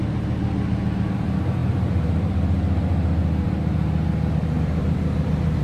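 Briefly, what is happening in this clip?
2012 Dodge Ram pickup's engine running steadily at low revs.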